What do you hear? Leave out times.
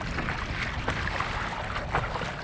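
Steady rush of wind and choppy sea water around a small fishing kayak on a rough ocean, with wind buffeting the microphone.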